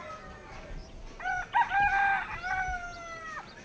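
A rooster crows once, starting about one and a half seconds in: short opening notes, then a long held note that drops off sharply just before the end.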